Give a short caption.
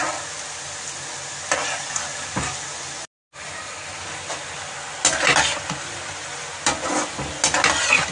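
Potato snacks deep-frying in hot oil in a kadhai.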